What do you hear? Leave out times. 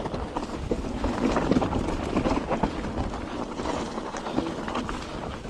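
Wind buffeting the microphone in a steady low rumble, with scattered footsteps on the trail.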